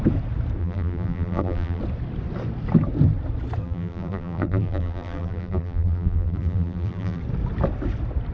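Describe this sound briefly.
Choppy sea slapping and splashing against a kayak's hull in irregular knocks, over a steady low rumble of wind on the microphone.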